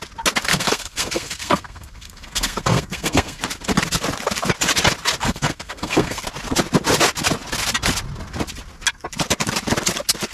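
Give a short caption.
Unpacking a snow plow kit by hand: cardboard and styrofoam packing rustling and scraping, with irregular knocks and clatter as steel parts are set down on a concrete floor.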